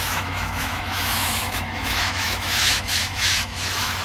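Wad of paper towels rubbing over a wet metal flat-top griddle plate, drying it after rinsing off the soap, in repeated wiping strokes about every half second.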